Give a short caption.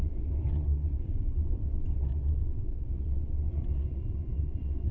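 Passenger train running at speed, a steady low rumble of wheels on rails heard from inside the carriage, with a few faint clicks.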